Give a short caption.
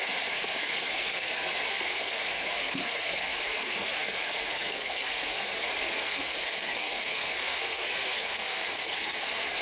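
Small waterfall spilling down a rock face.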